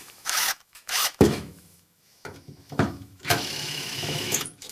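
Cordless driver fitted with a Torx T30H tamper-resistant bit working on a screw: a few short bursts and a sharp knock as the bit is seated, then the motor runs steadily for about a second near the end as the screw is driven out.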